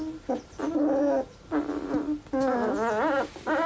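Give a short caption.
Two-week-old Goldendoodle puppies whimpering and squeaking.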